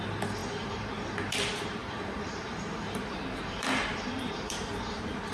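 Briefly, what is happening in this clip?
A handful of short, sharp clicks and taps, about five in all.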